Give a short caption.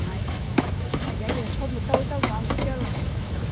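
Street-food cooking.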